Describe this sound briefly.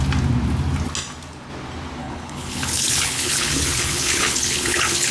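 Bathroom sink faucet running while lathered hands rinse and splash under the stream.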